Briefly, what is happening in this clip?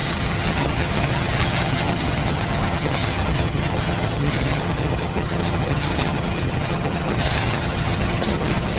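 Union Pacific intermodal freight train's spine cars, loaded with semi-trailers, rolling past at close range: a loud, steady rumble of steel wheels on rail with clickety-clack over the joints.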